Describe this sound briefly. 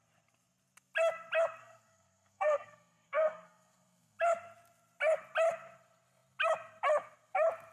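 Beagle puppy barking on a rabbit's scent track: about fifteen short barks, singly and in quick pairs, with short pauses between them.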